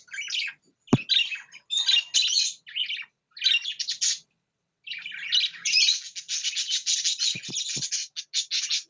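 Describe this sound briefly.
Pet budgerigars chattering and warbling in quick bursts with short pauses, joined by three dull knocks.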